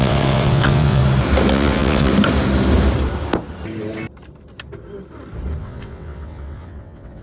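Petrol pump forecourt sounds: the pump hums steadily while the fuel nozzle is handled and hung back in its holster with plastic clunks, and there is one sharp clack about three and a half seconds in. After that comes a quieter car interior with a low engine rumble.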